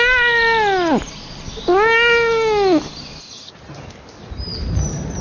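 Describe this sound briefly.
A run of animal calls. First, three drawn-out meows from cats that are tussling.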